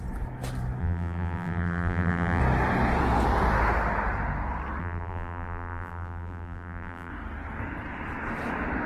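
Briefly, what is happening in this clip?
Two cars passing one after the other, the tyre and engine noise swelling and fading.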